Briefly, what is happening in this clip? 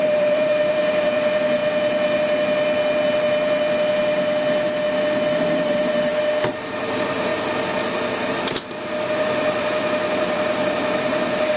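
Metal lathe turning a bronze casting under power feed: a steady gear whine over the sound of the cut.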